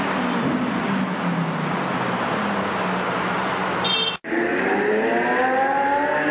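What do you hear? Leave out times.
Lamborghini supercar engines running hard in a tunnel.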